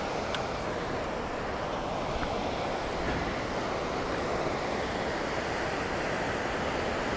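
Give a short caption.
Steady rush of a monsoon-swollen river in flood, flowing fast.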